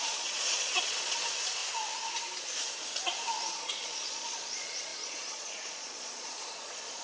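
Forest background: a steady high hiss with short, faint chirping calls and a few sharp clicks in the first four seconds.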